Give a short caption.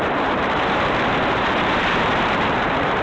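Loud, steady rushing noise recorded by a camera under the wing of a radio-controlled motor glider in flight: the airstream buffeting the microphone.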